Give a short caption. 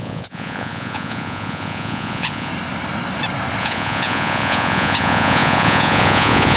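A toddler's squeaker shoes chirping with his steps.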